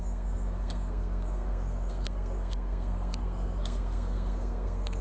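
A steady low mechanical hum, with short high chirps repeating faintly above it and a few sharp clicks scattered through.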